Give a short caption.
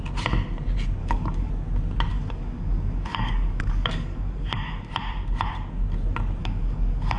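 Chef's knife slicing and dicing peeled potato on a wooden cutting board.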